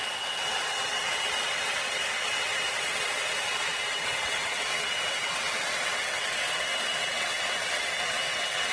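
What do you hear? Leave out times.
Drybar Double Shot Oval blow-dryer brush running continuously: a steady rush of hot air from its fan with a thin high whine held over it.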